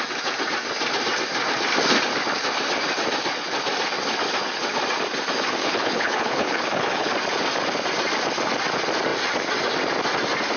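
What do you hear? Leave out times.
Pere Marquette 1225, a 2-8-4 Berkshire steam locomotive, running hard past with a steady loud rush of exhaust and running gear.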